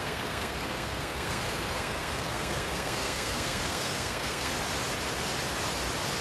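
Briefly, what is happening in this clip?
Steady hiss of compressed air from a drywall texture hopper gun.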